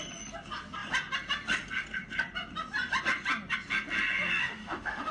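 Laughter in quick repeated bursts of snickering.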